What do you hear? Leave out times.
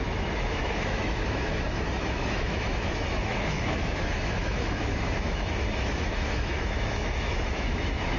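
Mauritanian iron ore train running, a loud steady noise of the moving train.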